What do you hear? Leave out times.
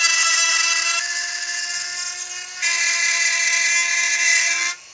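Handheld rotary tool running at high speed with a steady whine while cutting a rectangular opening in a clear acrylic plate.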